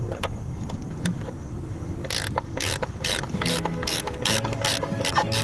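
13 mm ratcheting box-end wrench clicking as it loosens the bolts of a BMW N54 engine's PCV valve housing. A few scattered clicks come first, then about halfway through a quick, even run of ratchet clicks, about four a second.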